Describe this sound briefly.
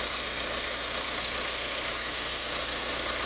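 Case 580E backhoe loader's engine running steadily at a constant speed, with no revving.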